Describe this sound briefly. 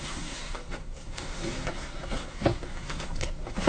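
Light handling noises: scattered sharp clicks and taps.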